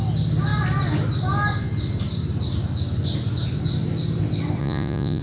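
Birds chirping a few times, with insects trilling in a steady pulsing pattern over a low steady hum.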